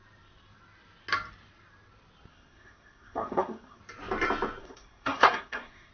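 Kitchen utensils clinking and clattering as a tea strainer and vessels are handled while melted jaggery syrup is strained. There is one sharp clink a little under one and a half seconds in, then three louder bouts of clatter in the second half.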